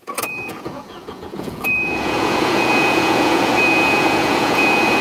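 1990 Volvo 240 DL's four-cylinder engine starting up, heard from inside the cabin: it catches about two seconds in and then runs steadily with the air-conditioning blower, and a thin high whine comes and goes on top.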